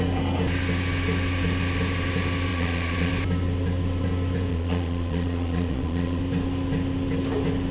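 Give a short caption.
Steady hum of industrial machinery with a few faint clicks.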